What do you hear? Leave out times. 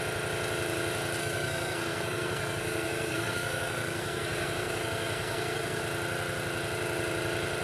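Small petrol engine running steadily to power the hydraulics of a Jussi 400 ATV trailer crane. Its pitch dips briefly a few times as the grapple crane is worked.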